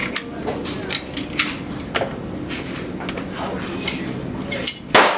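Metal parts of a Glock pistol being handled during a barrel change: a run of small metallic clicks and clinks, then one sharp, loud snap near the end.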